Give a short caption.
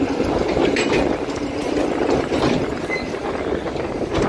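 Heritage KTM-1 tram with its KTP-1 trailer running along street track close by: a steady rolling rumble of steel wheels on rails with sharp clicks now and then.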